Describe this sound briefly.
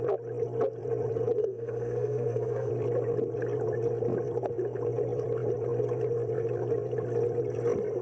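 Underwater ambience in a swimming pool: a steady low hum with a higher drone above it, with a few faint ticks.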